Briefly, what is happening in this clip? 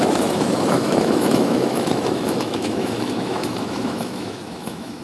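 Model railway tank locomotive with a short goods train running past on the track.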